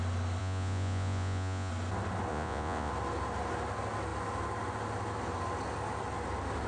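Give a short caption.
Railway sounds: a steady low drone from trains at a station, with a diesel railcar going by close.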